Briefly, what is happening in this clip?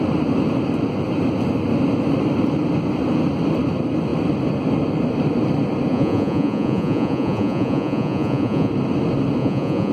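Steady cabin noise inside an Airbus A320 in flight: the even rush of airflow and engine noise.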